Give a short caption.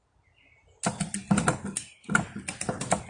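Ratchet strap being cranked tight.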